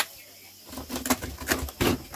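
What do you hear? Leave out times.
Irregular plastic clicks, knocks and creaks of a Samsung refrigerator's ice maker and auger motor assembly being tugged and worked loose by hand, the parts held stiff by built-up ice.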